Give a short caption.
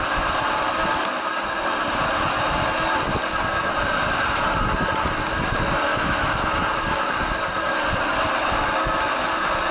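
Metal shaper running steadily, its cutting tool taking flattening passes across a metal table top, with scattered sharp clicks throughout.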